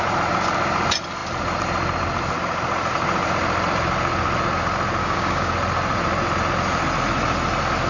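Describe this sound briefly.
Truck engine running steadily to drive the National N80 crane's hydraulics as the boom is raised and extended, with a steady higher hum over it. The sound dips briefly a few times as the controls are worked.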